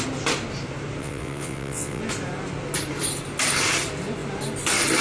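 Bakery work noise over a steady machine hum: scattered knocks and clicks, then two loud hissing bursts, the first lasting about half a second and the second starting near the end.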